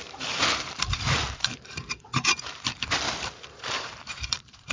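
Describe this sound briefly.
Machete blade scraping and hacking through loose soil littered with plastic rubbish, in quick irregular strokes with crinkling and crunching.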